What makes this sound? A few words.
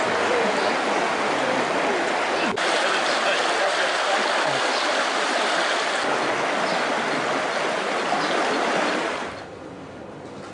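river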